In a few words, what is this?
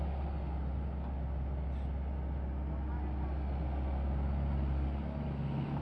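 excavator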